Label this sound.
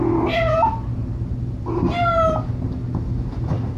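cat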